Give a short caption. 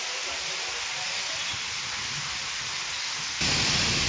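Steady rain falling, an even hiss.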